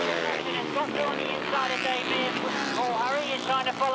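Engines of several 350cc solo grasstrack racing motorcycles running hard together through a bend and along the straight, a steady engine noise with a commentator's voice over it.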